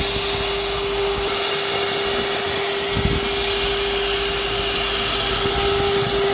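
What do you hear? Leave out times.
CNC router spindle running at a steady whine while its bit carves a pattern into a board, with a constant hiss from the cut.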